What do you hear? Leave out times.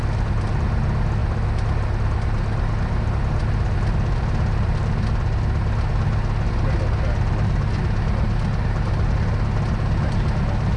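Beechcraft Musketeer's four-cylinder piston engine and propeller running steadily, a constant low drone heard inside the small cockpit.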